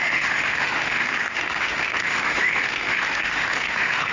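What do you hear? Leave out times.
Large audience applauding, with a few scattered cheers and calls.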